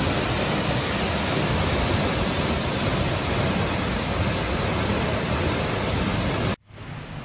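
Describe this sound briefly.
Waterfall rushing, a loud steady noise of falling water.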